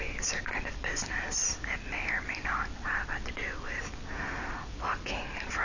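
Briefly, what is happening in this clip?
A woman whispering: a steady stream of whispered talk, with sharp hissing s-sounds.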